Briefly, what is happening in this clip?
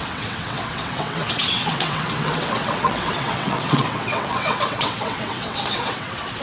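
Hand vegetable peeler scraping the skin off a potato in short, sharp strokes at irregular intervals.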